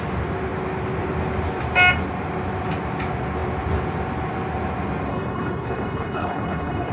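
Steady running rumble in the cab of a class 139 electric locomotive, with one short, loud horn-like beep about one and a half seconds in and a faint whine after it.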